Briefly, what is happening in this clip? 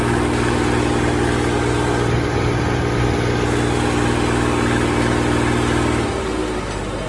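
Heavy diesel farm-machine engine running.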